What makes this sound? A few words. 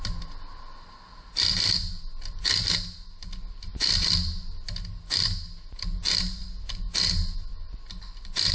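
impact wrench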